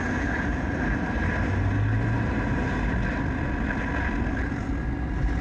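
Omicron CPC 100 test set running steadily while putting out 100 A AC: an even, quiet machine hum and fan-like noise with faint steady high tones.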